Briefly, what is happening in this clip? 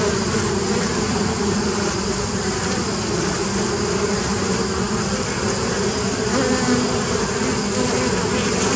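Honeybees buzzing at a hive entrance as they fly in and out: a steady, continuous hum of many bees.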